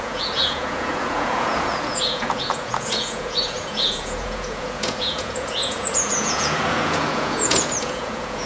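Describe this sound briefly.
Small songbirds calling faintly.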